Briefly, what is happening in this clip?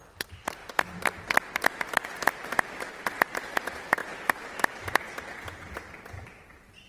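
Audience applauding.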